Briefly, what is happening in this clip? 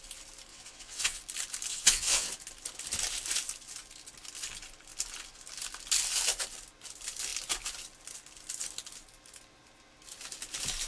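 Foil wrappers of 2015-16 Panini Select Soccer card packs crinkling in the hands as packs are handled and torn open, in irregular rustling spurts.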